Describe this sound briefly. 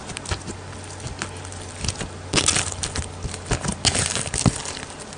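Slime being worked by hand to trap a big air bubble: sticky crackling and irregular sharp clicks and pops of air.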